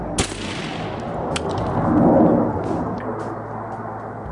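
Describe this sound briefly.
Shotgun firing a homemade sabot dart round loaded with 30 grains of black powder.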